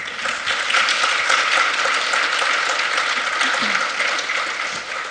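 Audience applauding, breaking out suddenly at the end of a piece, holding steady, then dying away near the end.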